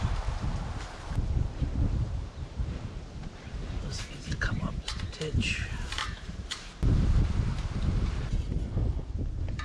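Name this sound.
metal bars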